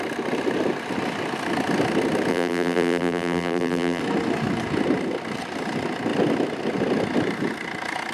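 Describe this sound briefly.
1939 Allis-Chalmers Model U tractor's four-cylinder engine running steadily under load as it pulls a trailed plough.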